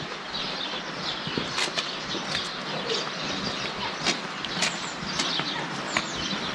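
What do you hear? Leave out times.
Small birds chirping, many short high calls repeating throughout, over a quiet outdoor background with a few sharp clicks.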